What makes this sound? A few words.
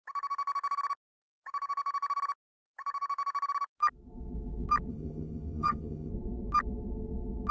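telephone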